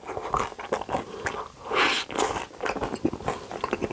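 A person biting into and chewing a cream-filled waffle, a quick run of crisp crunches and chewing clicks.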